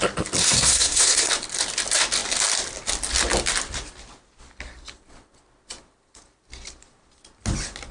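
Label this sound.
card pack wrapper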